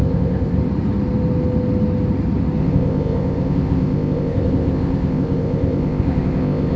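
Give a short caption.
Airbus A320 passenger cabin noise in flight: the steady roar of the engines and airflow, with a steady droning tone over it.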